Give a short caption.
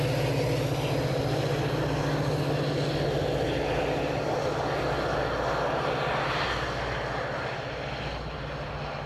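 Metra commuter train moving through the station: bi-level coaches rolling on the rails and the pushing diesel locomotive's engine running with a steady drone.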